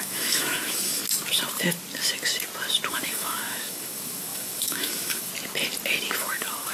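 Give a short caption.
Bubble gum being chewed: soft wet smacks and mouth clicks.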